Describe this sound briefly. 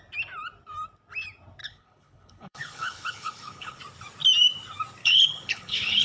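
Four-month-old lutino cockatiel whistling and chirping.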